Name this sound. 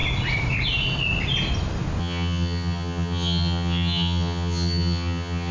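bird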